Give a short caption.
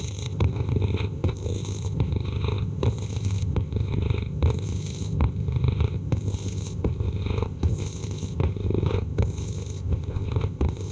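Domestic cat purring steadily right at the microphone.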